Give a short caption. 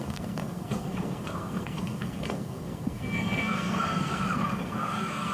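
Film soundtrack played faintly over a room's speakers.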